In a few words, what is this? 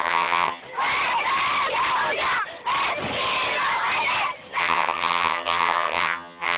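crowd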